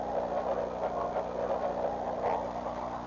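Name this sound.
crowd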